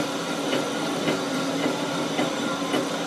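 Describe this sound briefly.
Metal lathe running while screw-cutting threads on a heavy steel trolley tube.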